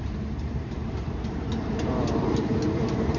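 KAI CC 201 diesel-electric locomotive passing close, its engine drone growing louder about halfway through as it draws level.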